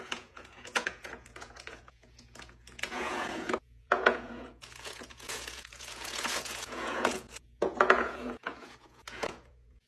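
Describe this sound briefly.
Plastic-wrapped toiletries and packets crinkling and rustling as they are handled, with sharp clicks and taps as they are set into clear plastic drawer organizers, in a long run of short bursts with brief gaps.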